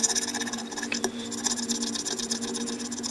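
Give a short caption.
Small needle file scraping in quick strokes over cured Milliput epoxy putty in a chip on a ceramic plate's rim, filing the fill down flush with the glaze.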